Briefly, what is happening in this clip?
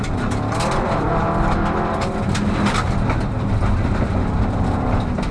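Rally car's engine at racing speed inside the cabin, its pitch repeatedly rising and falling as it revs and changes gear, with sharp knocks and rattles of gravel against the car.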